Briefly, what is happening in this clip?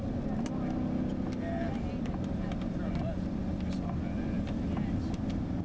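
Steady road and engine noise inside a vehicle driving on a rain-wet highway, tyres running on wet pavement, with scattered faint ticks.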